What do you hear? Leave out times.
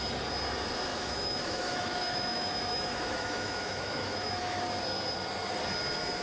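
Tirewell TW-7006 corded 1100 W stick vacuum cleaner running steadily: an even rushing of air with a constant high motor whine.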